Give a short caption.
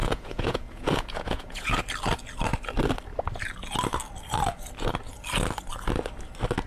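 Thin shells of ice being bitten and chewed close to a clip-on microphone.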